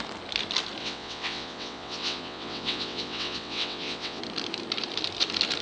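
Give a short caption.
Chicken pieces frying in oil in a steel pan, a steady sizzle with many fine crackles and pops.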